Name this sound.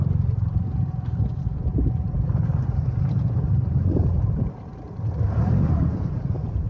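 wind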